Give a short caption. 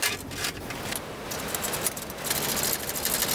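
Metal parts of an electric-assist bicycle's rear end (chain, axle hardware, stand fittings) clinking and jangling as the rear wheel is worked free. Scattered sharp metallic clicks.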